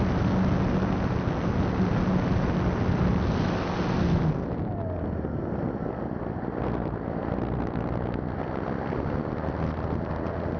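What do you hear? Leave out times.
Electric motor and propeller of a Thermal Rider EP RC glider, heard from a nose-mounted camera in flight: a steady motor hum under loud wind and prop hiss.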